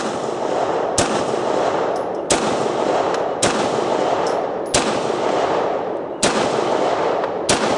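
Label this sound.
pistol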